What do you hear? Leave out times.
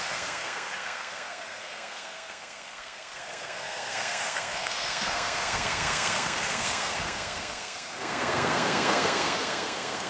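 Surf on a sandy beach.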